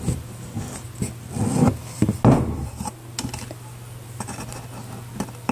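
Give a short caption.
Stainless-steel kettle being handled: scattered small clicks, knocks and rubbing of its hinged metal handle, lid and spout flap.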